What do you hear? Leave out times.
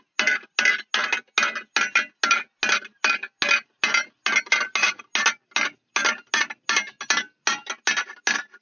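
Small hand hammer striking a thin iron sheet laid over a steel bar, forming it into a pipe.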